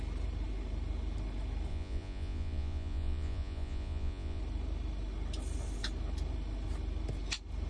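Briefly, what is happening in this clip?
A coin scraping the coating off a scratch-off lottery ticket, over a steady low rumble.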